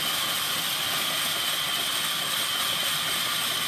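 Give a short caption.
Band sawmill's blade running and sawing through a rain tree log, a loud steady noise with a high whine.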